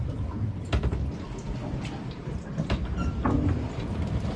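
Galley clatter aboard a sailing yacht under way: a few sharp knocks and clicks, as of pans, dishes or cupboard doors, over a steady low rumble of wind and water.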